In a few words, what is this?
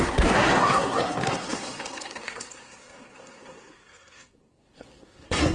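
gunshot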